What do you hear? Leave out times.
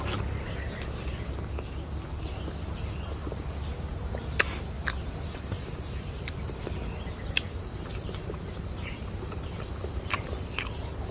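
A steady, high insect chorus of crickets or cicadas.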